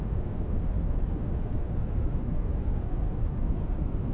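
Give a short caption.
Brown noise: a steady, deep hiss with most of its energy low down and little in the highs.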